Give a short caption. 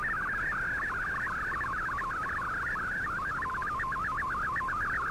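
Shortwave digital-mode picture signal received in AM on an Icom IC-R8600: a fast, warbling stream of tones between about 1 and 2 kHz as an MFSK64 colour image is sent line by line, over faint band hiss.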